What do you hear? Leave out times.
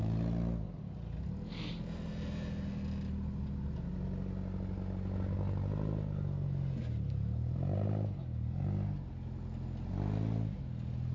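Off-road rock-crawling rig's engine idling and being revved in short blips, its pitch rising and falling several times.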